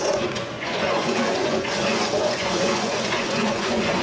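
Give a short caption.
Slotted metal spoon stirring thin, watery lentil and spinach curry in an aluminium karahi: the liquid sloshes and swirls steadily.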